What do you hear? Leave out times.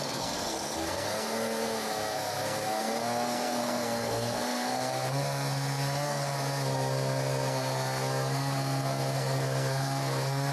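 Chainsaw cutting a slice off a chestnut trunk.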